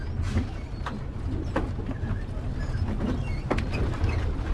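Motorhome driving on a wet road, heard from inside the cab: a steady low engine and road rumble, with a few sharp knocks and rattles from the cab.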